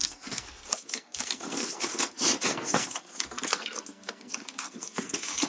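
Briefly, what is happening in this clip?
Plastic bags of toy parts crinkling and rustling while a cardboard box is handled, with scraping and occasional knocks.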